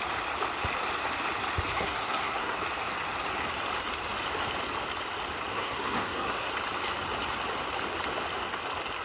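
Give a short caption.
Steady splashing and churning of water from a dense shoal of fish thrashing at the surface as they feed.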